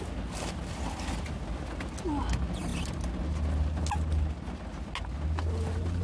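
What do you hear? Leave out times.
A person eating inside a car: small handling and chewing noises.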